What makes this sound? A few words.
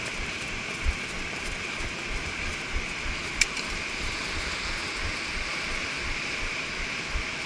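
horse hooves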